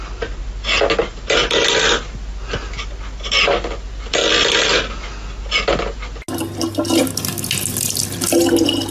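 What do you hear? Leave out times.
A stainless steel pet bowl pushed and batted by a cat's paw, scraping and clattering on a wooden floor in a string of short bursts.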